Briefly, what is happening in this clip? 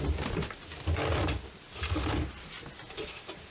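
Wet laundry being pulled by hand out of a front-loading washing machine's drum: irregular rustling, soft thuds of heavy wet cloth and knocks against the drum and door.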